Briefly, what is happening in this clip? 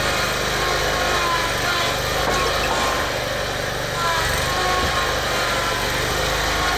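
Gravely zero-turn mower's engine running.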